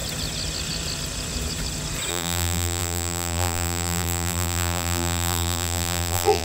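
Insects singing in grass: a fast pulsing high chirp at first, then a steady, very high buzz from about two seconds in. Near the end a brief voice is the loudest sound.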